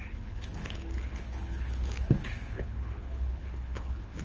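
Close-miked eating of homemade kimbap: soft chewing and small wet mouth clicks, with the seaweed wrap crackling as fingers pull the roll apart. One sharper click comes a little past halfway.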